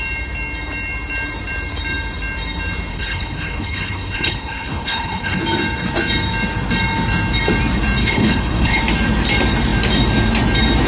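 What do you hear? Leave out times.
NR class diesel-electric locomotives (GE Cv40-9i) rolling slowly toward and past at close range.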